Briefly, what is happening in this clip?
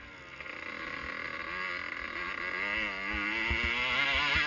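Motocross bike engine revving hard and easing off again and again, its pitch climbing and falling several times as the throttle is opened and closed between corners, under a steady rush of wind on the onboard microphone.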